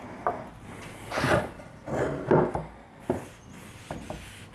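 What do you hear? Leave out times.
Thinned polyurethane being hand-wiped onto a pine board: irregular rubbing strokes over the wood, with a few light knocks.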